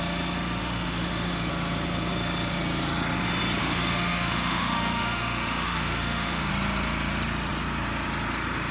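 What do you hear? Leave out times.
Small engine of a motorized shed mover running steadily under load as the machine pushes and steers a large shed.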